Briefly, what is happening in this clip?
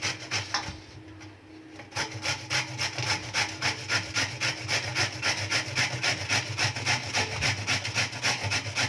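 Bottle gourd being grated on a stainless-steel box grater.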